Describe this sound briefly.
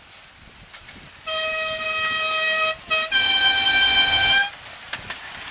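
Ride-on miniature diesel locomotive, a model of a BR class 25/27, sounding its two-tone horn.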